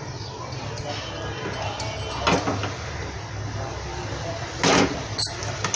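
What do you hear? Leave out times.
A metal spoon scraping and tapping on toasted bread and the tray as chicken tikka filling is spread. There are scattered sharp clicks over a faint low hum.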